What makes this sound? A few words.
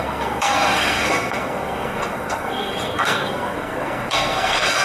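spoon and pan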